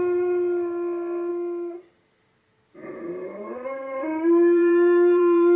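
Chocolate Labrador retriever howling: one long steady howl that breaks off about one and a half seconds in, then after a short pause a second howl that starts low, slides up in pitch and is held steady.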